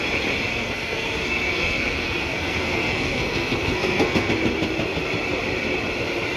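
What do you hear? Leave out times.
Train passing close by, with its wheels clicking over the rail joints.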